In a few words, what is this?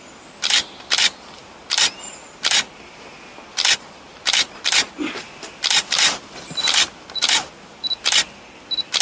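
climber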